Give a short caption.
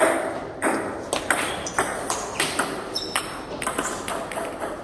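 Table tennis ball striking bats and the table during pendulum serves and their returns.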